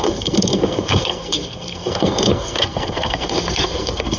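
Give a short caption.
Irregular plastic clicks and taps of a wiring-harness connector being handled and fitted onto the back of a car head unit.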